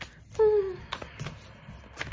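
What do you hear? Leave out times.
A Light Seer's Tarot deck being shuffled by hand, cards slipping and clicking against one another in a quick, uneven run of soft ticks.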